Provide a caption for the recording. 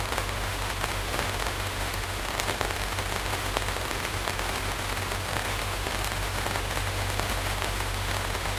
Soundscapes > Nature
24h ambiance pt-07 - 2025 04 16 09h00 - 12H00 Gergueil Greenhouse
country-side, France, Morning, rain, raining, rain-shower, Rural